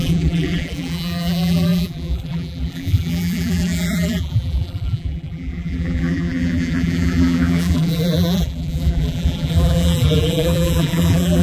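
Motocross dirt bikes riding the track, their engines revving up and down as they go, with the pitch rising and falling repeatedly over a steady low rumble.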